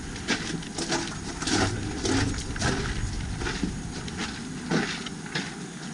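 Footsteps on a gravel and dirt path, about two steps a second.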